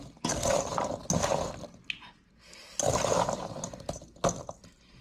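A metal spoon stirring halved crabapples in a stainless steel bowl: the fruit scrapes and clatters against the metal in two long bouts of stirring.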